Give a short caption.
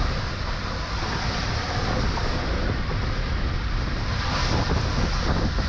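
Water rushing and sloshing around a rider sliding through an enclosed tube water slide, picked up by a body-worn camera.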